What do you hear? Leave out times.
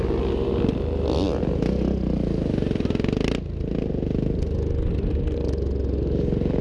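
Husqvarna 701's big single-cylinder engine running hard under the rider, heard from a helmet-mounted camera over a heavy low wind rumble.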